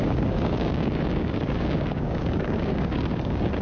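Loud, steady wind buffeting the camera microphone. The airflow comes from gliding under an open parachute canopy during a tandem skydive descent.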